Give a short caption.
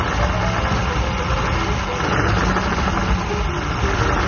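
Mercury outboard engine running steadily at idle while Sea Foam is sprayed into its carburetors to burn off carbon deposits.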